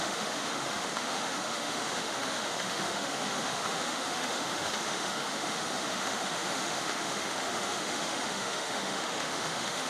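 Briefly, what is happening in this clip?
Rain-swollen stream rushing steadily.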